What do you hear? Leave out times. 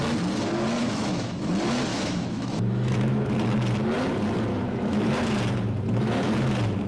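The V8 engines of two vintage Chevrolet Corvette race cars, a 1968 L88 and a 1969 competition car, revving while parked, pitch rising and falling over and over.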